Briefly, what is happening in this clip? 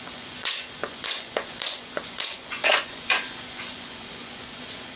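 Scattered sharp knocks of wooden pieces on a wooden workbench.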